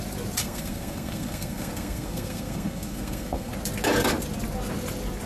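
Steel spatula knocking against a griddle and cutting board: a sharp knock at the start, a faint tap about half a second in, and a louder short clatter about four seconds in, over a steady background hum.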